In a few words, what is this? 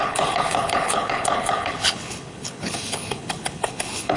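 knife chopping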